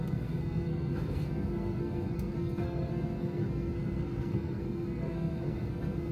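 Cabin noise inside an Airbus A320 as it taxis, with its CFM56-5B engines at idle: a steady hum over a continuous low rumble.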